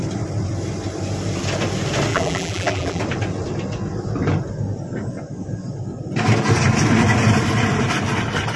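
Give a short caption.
Shantui SE135 hydraulic excavator's diesel engine running under load as it digs and swings.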